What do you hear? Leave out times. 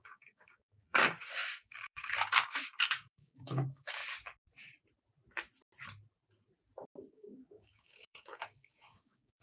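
Scissors cutting through a sheet of red craft paper: runs of crisp snips and paper crackle come in bursts with short pauses between them as the paper is turned and repositioned.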